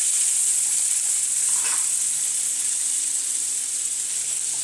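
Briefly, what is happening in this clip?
Hot frying pan sizzling as thin coconut milk is poured over fried fish pieces, a strong steady hiss that slowly dies down as the liquid cools the pan.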